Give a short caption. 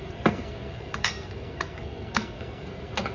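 Scattered clinks and knocks of a metal spatula on a wok and a small tin can being handled and set down on the counter, over a steady kitchen hum.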